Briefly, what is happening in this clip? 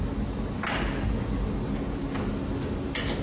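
Hex key clicking and ticking against socket-head screws and the metal frame as the screws are tightened: irregular sharp ticks, a dozen or more.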